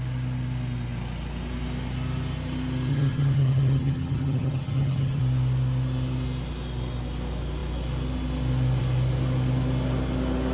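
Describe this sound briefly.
Scag Tiger Cat II zero-turn mower running at mowing speed with its cutter deck engaged.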